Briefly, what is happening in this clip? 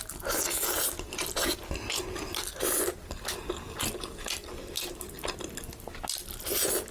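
Eating sounds: chewing, biting and crunching on pieces of fish, with many sharp wet mouth clicks and a few longer noisy smacking bursts.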